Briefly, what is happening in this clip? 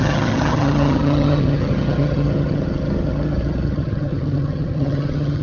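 Royal Enfield Classic 350's single-cylinder engine running under the rider, its note rising and falling as the bike is ridden and slowed.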